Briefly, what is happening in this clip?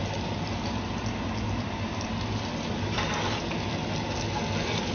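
Striped perch fillets sizzling steadily as they fry in butter and oil in a hot cast iron skillet, with a few light clicks.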